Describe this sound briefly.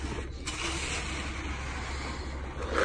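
Eating chunks of powdery starch: short crunching and crackling as the chalky chunks are chewed, with powdery scraping and rubbing from the crumbling lump in the hands.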